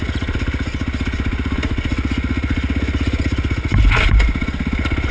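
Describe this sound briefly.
Honda TRX450R quad's single-cylinder four-stroke engine running at a steady pitch as it pulls up a rocky hill climb.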